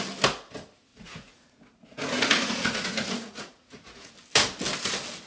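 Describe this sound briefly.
Packing foam and wrapping being pulled and cut.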